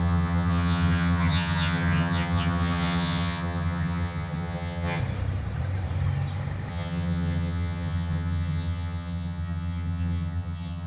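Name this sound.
rooster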